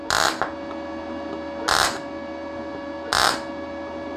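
MAG tack welds on 0.7 mm steel sheet with a Parkside PMSG200A1 inverter welder set to about 115 A and 20.2 V, under 82% argon / 18% CO2 shielding gas: four short bursts of the welding arc, about a second and a half apart. Each tack strikes cleanly without stuttering, a sign that the gas is now flowing properly.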